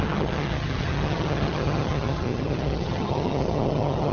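Ocean surf breaking and washing up the beach as a steady rush, with wind buffeting the microphone in a low rumble.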